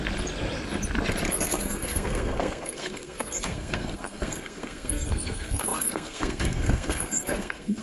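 Mountain bike rolling over a rocky, rooty dirt trail: a low rumble from the tyres with frequent knocks and rattles from the bike as it goes over roots and stones.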